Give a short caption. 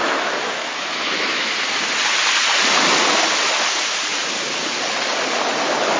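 Small waves breaking on a shingle beach and washing over the pebbles.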